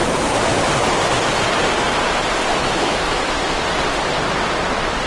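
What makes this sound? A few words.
ocean waves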